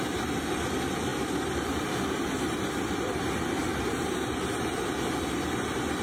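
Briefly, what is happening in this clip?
Homemade jet engine running self-sustaining on a test stand.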